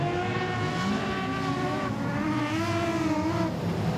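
Several modified sedan race cars' engines running together on a dirt speedway, their notes rising and falling in pitch as the cars go round the track.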